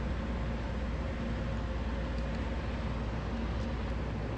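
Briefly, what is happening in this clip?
Steady, loud drone of running machinery with a constant low hum, unbroken throughout.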